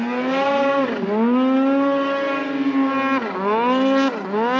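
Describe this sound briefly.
Snowmobile engine revving, its pitch rising and falling again and again as the throttle is blipped and released.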